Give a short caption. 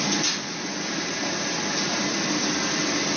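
Steady machinery hiss and hum of a running mesh-belt chain soldering and annealing tunnel furnace, with scattered sharp clicks and knocks.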